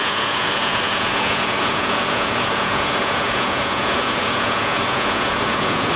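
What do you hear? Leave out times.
Brewery boil kettle of stout wort at a hard rolling boil, boiling over because it holds too much volume after oversparging: a steady rushing noise with a steady hum under it. A few small knocks.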